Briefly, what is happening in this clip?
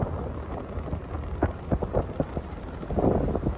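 Wind buffeting the microphone on the open deck of a ferry under way: a steady low rush with frequent irregular gusts.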